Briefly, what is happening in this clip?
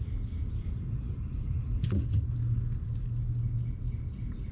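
Engine parts handled at a workbench while a piston is fitted onto a connecting rod.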